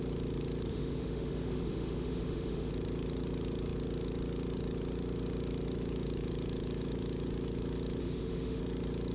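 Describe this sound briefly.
Craftsman two-stage snowblower's gas engine running steadily under load as it chews through deep snow and throws it from the chute.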